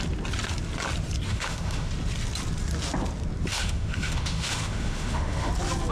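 Irregular sharp crunches and knocks, about one or two a second and loudest near the end, over a steady low rumble.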